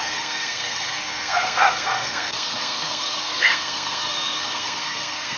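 Handheld hair dryer blowing steadily while drying puppies, with a puppy giving short yips: a couple about one and a half seconds in and one more near four seconds.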